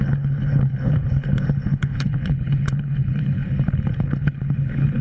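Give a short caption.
Mountain bike running down a rough dirt singletrack: wind buffets the action camera's microphone as a steady low rumble, while the tyres and bike frame rattle and knock over rocks and roots.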